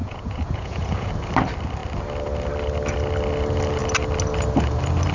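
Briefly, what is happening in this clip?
Horses moving about a sandy paddock: scattered hoof thuds and clicks over a steady low rumble of wind on the microphone.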